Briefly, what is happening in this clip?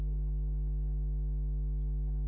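Steady, low electrical mains hum that does not change.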